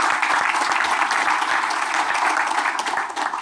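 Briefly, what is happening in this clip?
Audience applauding, many hands clapping together.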